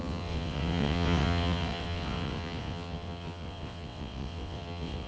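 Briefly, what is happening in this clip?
Car engine and road noise heard from inside a slowly moving vehicle.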